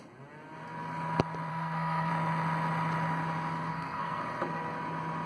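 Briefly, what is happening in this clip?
Sansui mini system's cassette deck transport running.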